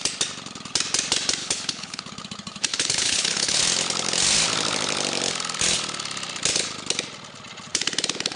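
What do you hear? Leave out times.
John Deere Gator twin-cylinder engine running on a workbench with no exhaust fitted.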